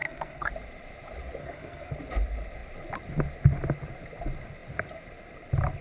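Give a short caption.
Steady background noise aboard a sportfishing boat at sea, broken by scattered knocks and thumps on deck.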